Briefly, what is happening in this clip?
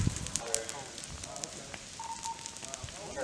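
Burning dry leaf litter and twigs on a forest floor, crackling and popping in many short, sharp snaps over a soft hiss.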